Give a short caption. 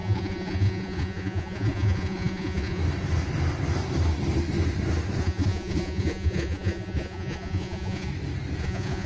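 Covered grain hopper cars of a freight train rolling past close by: a steady low rumble with the wheels clicking over the rail joints.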